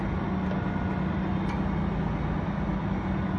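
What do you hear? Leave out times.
A vehicle engine running steadily, a constant low hum over loud outdoor noise.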